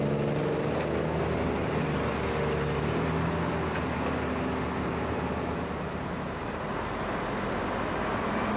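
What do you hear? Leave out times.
Heavy diesel engines of farm machinery, tractors and a tracked excavator, running hard under load in deep mud.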